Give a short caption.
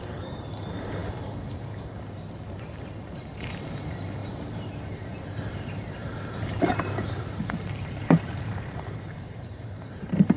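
Several short, sharp clicks and knocks scattered over a faint background hiss.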